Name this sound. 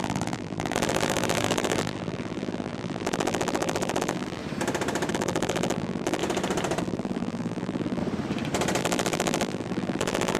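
gunfire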